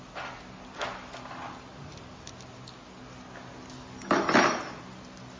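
Small metal parts clinking and rattling in the hands as a headset fitting and an Allen key are handled: a few light clinks, then a louder burst of rattling about four seconds in.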